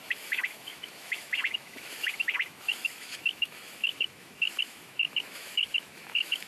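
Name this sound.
beeper collar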